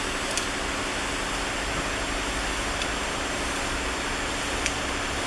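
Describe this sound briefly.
Steady background hiss with a faint low hum, even in level throughout, with a few faint clicks; no distinct rasping strokes stand out.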